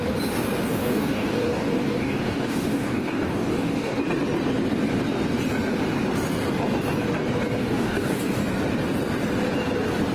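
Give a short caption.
A double-stack intermodal freight train rolling past at speed: a steady rumble and rattle of wheels on rails, with brief high-pitched squeals now and then.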